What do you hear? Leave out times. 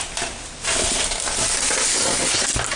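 Crinkling and rustling of a diamond painting canvas and its clear plastic cover film as it is unrolled and handled, with irregular small crackles and taps.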